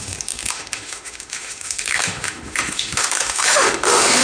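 Protective plastic film being peeled off a new window frame by hand: crinkling and crackling, then a loud, steady ripping as a long strip pulls away, starting just before the end.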